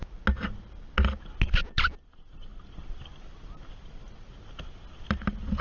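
Water splashing and slapping as an inflatable wingfoil wing is grabbed by its handle and hauled dripping out of the water beside the board: a quick cluster of sharp splashes and knocks about half a second in, then a couple more near the end, over a low wind rumble on the microphone.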